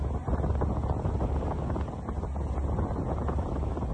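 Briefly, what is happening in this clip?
Wind buffeting the microphone and water rushing in a boat's wake, over the steady low rumble of the boat's engine.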